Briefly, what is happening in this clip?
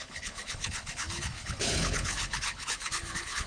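Metal spatula scraping and turning flatbread in a wide iron pan over a wood fire: repeated short scrapes and clicks.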